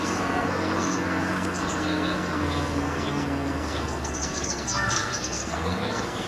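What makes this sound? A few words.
crow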